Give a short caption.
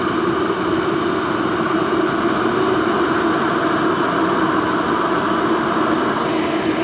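Daejeon Metro Line 1 subway train running through a tunnel, heard from on board: a steady rumble of wheels on rail with a droning hum, growing gradually louder.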